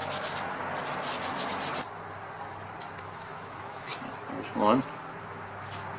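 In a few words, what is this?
paper towel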